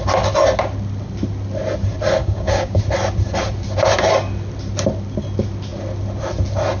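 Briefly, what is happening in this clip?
Kitchen knife cutting the skin off pieces of pumpkin on a plastic cutting board: repeated short scraping strokes, with an occasional sharper click.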